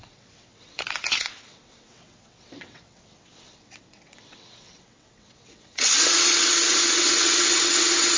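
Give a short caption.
Cordless drill driving wood screws into countersunk pilot holes.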